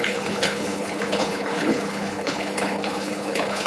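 Wire balloon whisk beating a thin flour-and-water batter in a glass bowl: irregular light clicks of the wires against the glass, over a steady low hum.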